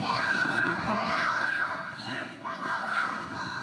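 Children's ball game on a gym floor: a ball bouncing, with repeated short high squeals that rise and fall, from sneakers and children's shouts, echoing in a large hall.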